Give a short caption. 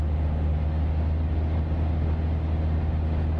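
Cessna 172P's four-cylinder Lycoming O-320 engine and propeller droning steadily at constant power, heard from inside the cabin.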